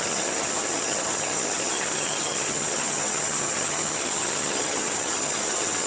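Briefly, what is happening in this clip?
Steady high-pitched drone of forest insects.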